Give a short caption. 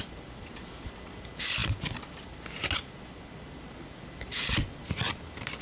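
Pokémon trading cards handled one at a time, each slid across the stack with a short, soft papery swish.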